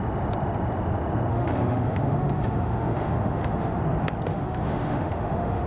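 Steady low hum, with scattered light clicks and taps as hands press a plastic stick-on window visor against a car's door frame.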